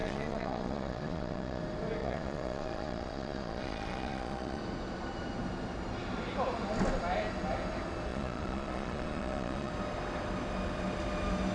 Spielfeld, Strass, Steiermark
austrian slovenian border, 10min stop, staff changes, holding mic out of the window.